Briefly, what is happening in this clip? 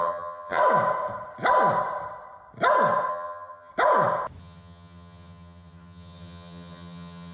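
Small Yorkshire terrier-type dog barking repeatedly.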